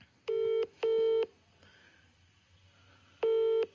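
Telephone ringback tone on an outgoing call, heard through the phone's loudspeaker: two double rings of short, steady beeps, about three seconds apart. The called number is ringing and has not yet been answered.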